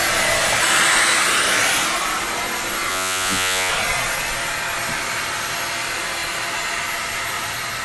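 Electric polisher running steadily as it buffs stainless steel boat rails, a constant machine noise that grows gradually fainter through the second half.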